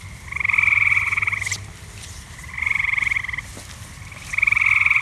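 Frogs calling along the creek: pulsed trills about a second long, three loud ones with fainter, more distant trills between them.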